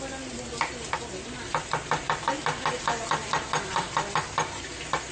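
Kitchen knife chopping red onions on a wooden chopping board: a couple of single cuts, then a fast even run of about five knocks a second for about three seconds, then a few slower cuts.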